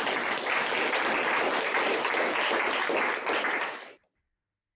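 Audience clapping: dense applause that stops fairly abruptly about four seconds in.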